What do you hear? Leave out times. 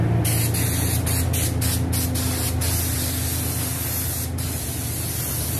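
Spray gun hissing steadily as it sprays gold paint. The hiss cuts out briefly many times as the trigger is let off.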